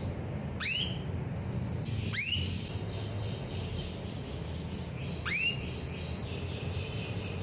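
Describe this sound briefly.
Female domestic canary calling for a male.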